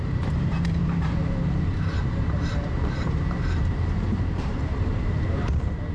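Low, steady rumble of a nearby vehicle engine, with a few sharp cleaver knocks on a chopping block, two of them near the end.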